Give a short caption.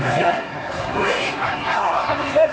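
Voices of a crowd of marching picketers, several people calling out and shouting at once.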